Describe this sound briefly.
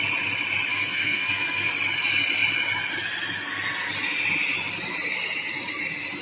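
Sonalika tractor's diesel engine running with a steady low pulsing beat as its hydraulics tip a loaded trolley.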